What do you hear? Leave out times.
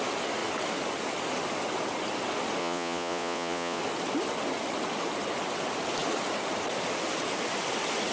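Shallow rocky river rushing over boulders through riffles: a steady rush of water.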